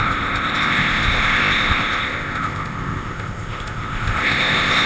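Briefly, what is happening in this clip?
Skis hissing as they slide and turn through heavy, wind-affected snow, mixed with wind rushing over a helmet-mounted action camera.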